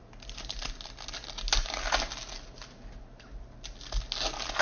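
A trading-card pack's foil wrapper crinkling and tearing as it is opened by hand, with cards clicking and sliding against each other. Short irregular crinkles and clicks, loudest about two seconds in and again near the end.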